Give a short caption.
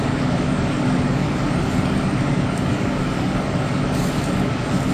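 Steady low hum with a faint hiss, unchanging throughout, with no distinct sounds: background room noise.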